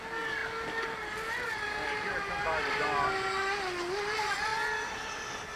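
RC seaplane's Spin Max 2810 brushless motor driving an 8x6 three-blade propeller in flight, a steady whine that wavers a little in pitch, dips about four seconds in and then rises again.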